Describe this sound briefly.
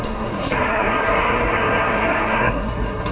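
VARA FM data signal from a Winlink session with a node, during a message download.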